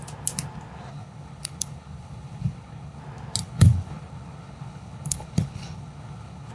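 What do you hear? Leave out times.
Small plastic building bricks (LEGO-compatible) clicking and snapping together as they are fitted by hand: irregular sharp clicks, sometimes in quick clusters, with short pauses between.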